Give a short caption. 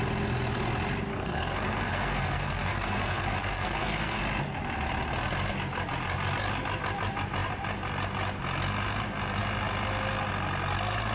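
Two diesel farm tractors running hard under heavy load, pulling a sugarcane-laden trolley up a ramp.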